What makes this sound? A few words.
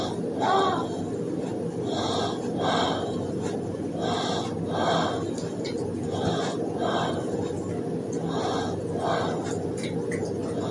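breathing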